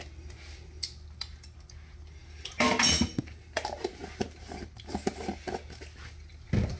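A metal knife clinking and scraping against a peanut butter jar and kitchenware, with one louder clatter about two and a half seconds in and scattered light knocks after it.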